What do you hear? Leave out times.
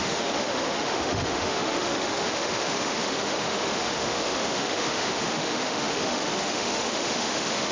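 Hurricane-force wind blowing hard through thrashing trees: a loud, steady rushing noise, with a few low thumps of wind buffeting the microphone.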